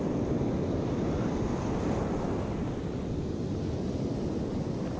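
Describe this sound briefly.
Ocean surf washing and foaming in the shallows, with wind buffeting the microphone: a steady rushing noise heaviest in the low end.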